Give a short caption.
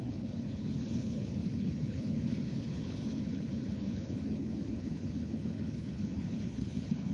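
BNSF northbound manifest freight train passing.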